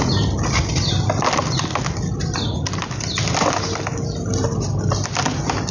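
Dry sand-cement block crunching and crumbling in the hands, with loose grit pouring and rustling down into a plastic tub in bursts of irregular crackles.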